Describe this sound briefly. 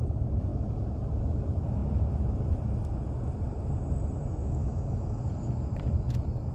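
Car interior noise while driving slowly: a steady low rumble of tyres on the road and the engine.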